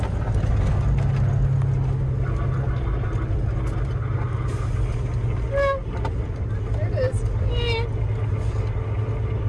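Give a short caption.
Semi truck's diesel engine heard from inside the cab as the truck drives off. Its low drone steps up and down in pitch through the gears, with a few short squeaks.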